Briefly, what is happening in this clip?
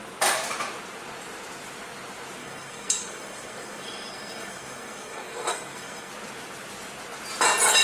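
Spinach blanching in water boiling in a frying pan on a gas stove.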